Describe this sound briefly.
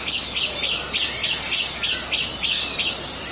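Birds chirping.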